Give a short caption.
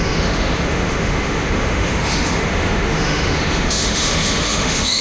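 Birds calling.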